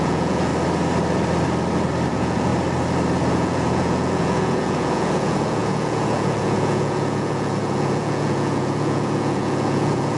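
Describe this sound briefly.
Light single-engine aircraft's piston engine and propeller droning steadily, heard from inside the cockpit.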